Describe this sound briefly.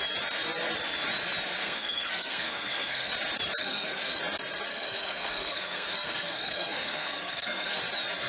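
High-speed dental handpiece with a diamond bur running at a steady high whine while cutting the proximal side of an upper central incisor, its pitch dipping repeatedly as the bur bears on the tooth.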